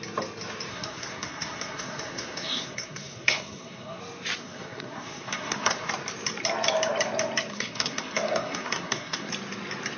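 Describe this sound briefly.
A utensil beating eggs in a glass bowl, clinking rapidly and evenly against the glass.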